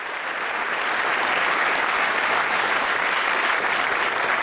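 Audience applauding: the clapping swells over the first second, then holds steady.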